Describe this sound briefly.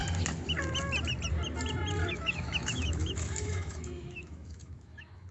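Young bekilus, green junglefowl × bekisar hybrids, peeping and chirping in quick runs of short high calls over a low steady hum.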